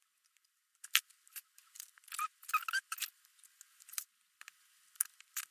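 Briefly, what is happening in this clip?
Wax crayon scratching on paper in short, irregular strokes, quiet, with brief pauses between bursts of colouring.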